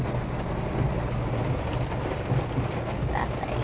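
Steady low rumble of a Toyota Yaris heard from inside the cabin while driving, with a hiss of tyres on a wet road.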